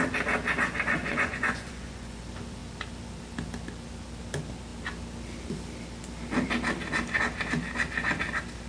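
Scratch-off lottery ticket being scratched: rapid back-and-forth strokes rubbing the latex coating off the play spots. The scratching comes in two bursts of about two seconds each, the first just after the start and the second about six seconds in.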